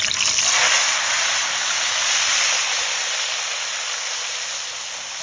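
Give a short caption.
Whole seasoned fish going into hot oil in a frying pan.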